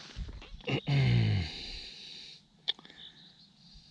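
Hands scraping and scooping through damp beach sand. About a second in, a short, loud, breathy vocal noise from the man, falling in pitch. A single sharp click comes near three seconds in.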